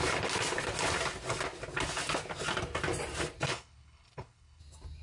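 Paper flour bag rustling and a measuring cup scraping and clicking as flour is scooped out and tipped into a glass mixing bowl: a quick run of rustles and clicks for about four seconds, then a single tap.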